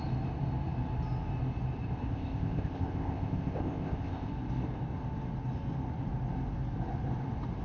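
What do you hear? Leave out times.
SRT Red Line electric commuter train running, a steady rumble with several faint whining tones that rise slowly in pitch as the train gathers speed.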